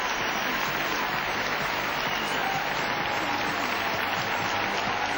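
Large arena crowd applauding steadily.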